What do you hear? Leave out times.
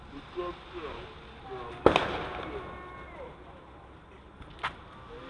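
Consumer fireworks going off.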